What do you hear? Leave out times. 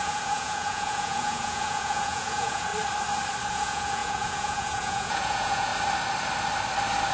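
Ride-on live-steam miniature locomotive hissing steadily, with a steady tone running through the hiss.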